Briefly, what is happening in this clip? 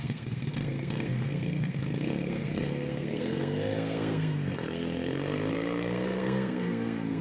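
A 110cc mini trail bike's small engine runs at a steady note.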